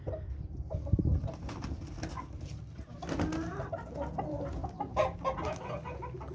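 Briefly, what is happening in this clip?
Amroha Aseel chickens clucking, with scattered short clicks and scuffs.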